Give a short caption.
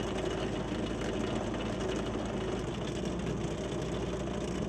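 Tractor-mounted AFT 45 chain trencher digging through turf, with the compact tractor's engine running under load: a steady mechanical din of engine and digging chain.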